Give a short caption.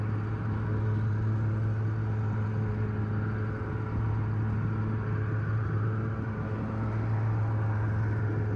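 Model subway train running along its track, carrying the camera: a steady run of motor, gear and wheel-on-rail noise.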